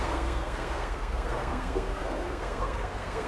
Utena, Lithuania, under the bridge